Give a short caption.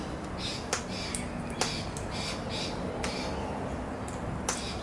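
Sulphur-crested cockatoos clicking in the background.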